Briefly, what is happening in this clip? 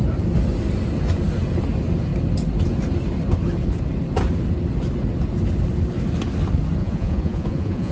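Steady low rumble of aircraft cabin noise, with scattered light clicks and knocks.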